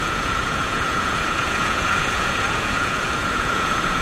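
Steady rush of whitewater rapids on the river.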